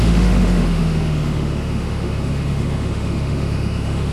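A steady, low engine rumble like a vehicle idling, starting with a deep hit and easing a little over the first two seconds.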